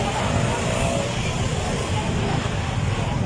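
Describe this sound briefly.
Outdoor street crowd: many voices talking at a distance over a steady low rumble.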